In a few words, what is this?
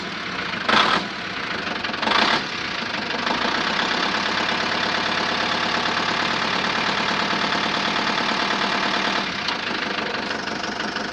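truck engine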